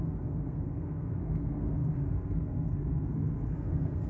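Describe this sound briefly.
Steady rumble of engine and tyre noise heard inside a Mazda CX-5's cabin while cruising at about 80 km/h.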